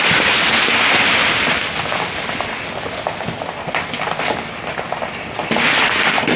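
Rabbits feeding together from a bowl of grain: rustling of the grain, with scattered small clicks and taps. The rustling comes in two spells, near the start and again near the end, and a sharper tap comes just before the end.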